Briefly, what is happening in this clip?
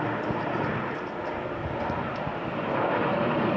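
Distant airplane passing overhead.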